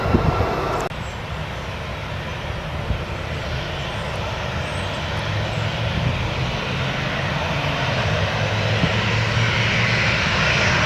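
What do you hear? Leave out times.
Jet airliner engines, broken by abrupt changes where the clips cut.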